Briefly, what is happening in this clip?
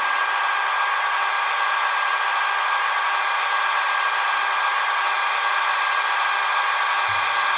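Steady, high-pitched whirring of the Roco H0 EDK 750 model crane's small slewing motor and gearing as the superstructure turns round on its undercarriage.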